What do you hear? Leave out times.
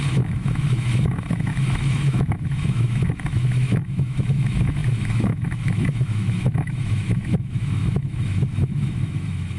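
Skeeter bass boat running at speed over choppy water: a steady low rumble of wind and running noise.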